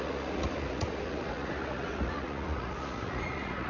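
Steady arcade din with two sharp knocks about half a second apart near the start and a couple of low thuds about halfway through, from basketballs striking the rims, backboards and floor of an arcade basketball shooting game.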